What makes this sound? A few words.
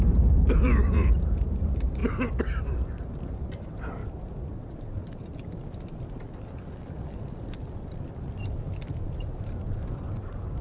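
wind and fire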